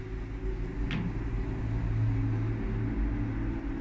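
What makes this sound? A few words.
engine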